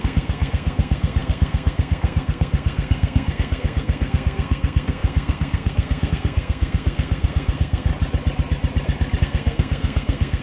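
Irrigation water-pump engine running steadily with an even beat of about seven pulses a second.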